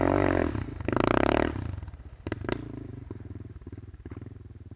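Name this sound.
dirt bike engine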